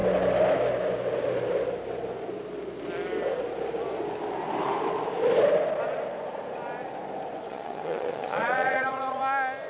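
Wind gusting, its pitch slowly rising and falling, with wailing, voice-like calls laid over it. The strongest call comes near the end: it rises in pitch and then holds for about a second.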